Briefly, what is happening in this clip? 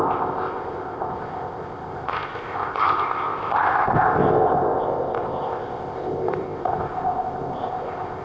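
Ice hockey goalie's skate blades scraping and carving the ice in repeated pushes, each swell set off by sharp knocks of pads and stick hitting the ice, several times over.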